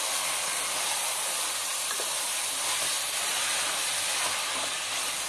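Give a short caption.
Minced meat (qeema) with onions and spices sizzling steadily as it fries in oil in a pan, stirred with a wooden spatula.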